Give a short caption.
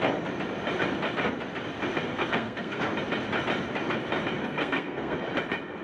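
Freight train wagons passing close by at about 56 km/h: steel wheels clattering over the rail joints in a fast, steady clickety-clack.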